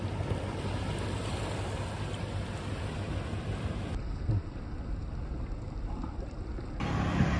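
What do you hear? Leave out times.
Steady surf and wind noise on the microphone at the sea's edge, with a low hum underneath.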